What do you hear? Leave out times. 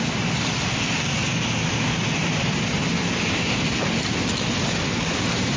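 Steady outdoor background rumble and hiss, with a few faint clicks.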